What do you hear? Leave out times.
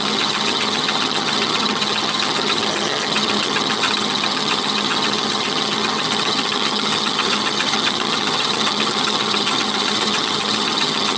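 8mm film projector running: a steady mechanical whir with a fast, even clatter of the film being pulled through the gate.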